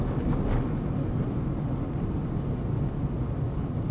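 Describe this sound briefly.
Car interior noise while driving: a steady low engine and tyre rumble, with a faint thin whine that wavers slightly in pitch and a few brief knocks.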